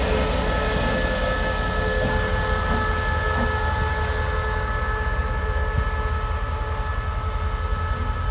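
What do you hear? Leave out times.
A pair of SRT diesel-electric locomotives built by CRRC Qishuyan (QSY) running away down the track: a low engine rumble with a few steady whining tones above it, slowly fading as they recede.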